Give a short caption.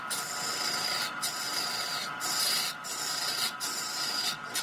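Wood lathe turning a large wood blank while a hand-held gouge cuts into it: a continuous rasping scrape of the tool shaving the spinning wood, broken by many short gaps.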